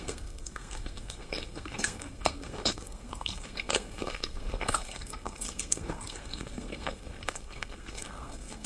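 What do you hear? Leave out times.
Close-miked ASMR eating: a person biting and chewing crispy fried street-food snacks.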